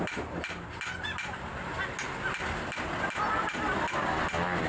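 Steady hand-hammer blows on the steel steering knuckle of a truck's I-beam front axle, about three a second, while its king pin and bearing are being replaced. A wavering pitched call rises in pitch near the end.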